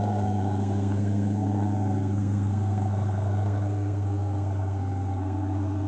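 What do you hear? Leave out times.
2016 Dodge Charger Hellcat's supercharged 6.2-litre Hemi V8 starting up, heard from behind at the exhaust tips.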